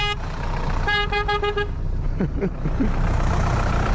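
Tractor engine running steadily while a horn toots twice: a short beep, then a longer one about a second later.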